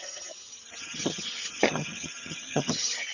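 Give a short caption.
Angle grinder running with its abrasive disc on a steel knife blade, in several short segments.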